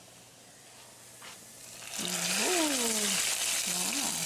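Garlic frying in olive oil in a pan. The sizzle is faint at first, then about two seconds in it suddenly turns loud and keeps going. Partway through there is a brief wordless voice sound that slides up and down.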